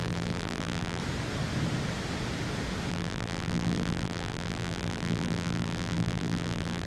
A windy day at Milford Park off of Hicks Road. There was hardly anyone there, so the majority of the sounds come from the wind in the trees and human activity from the surrounding area. Birds can also be heard. This is an intact section of the full recording, which suffered from microphone overload due to strong wind gusts. This audio was captured from the top of the car.
[Tascam Dr-100mkiii & Primo EM-272 omni mics]